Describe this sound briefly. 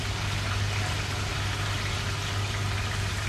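Whole fish frying in hot oil in a nonstick pan.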